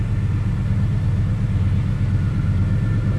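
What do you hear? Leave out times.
Low, steady rumble of approaching GE diesel locomotives, growing slowly louder.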